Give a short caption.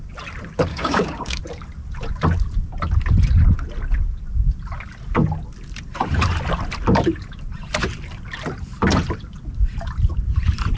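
Water slapping and splashing against the hull of a small wooden outrigger boat rocking on open sea, in irregular surges with dull low thumps.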